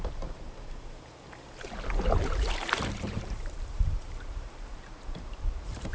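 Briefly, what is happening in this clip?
Kayak on the river: paddle strokes splashing in the water.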